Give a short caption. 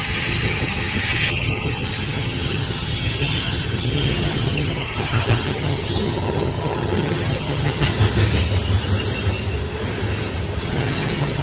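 Union Pacific coal train of hopper cars rolling past at close range: a continuous rumble of steel wheels on rail.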